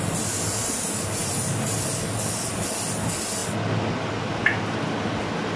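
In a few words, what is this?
spray can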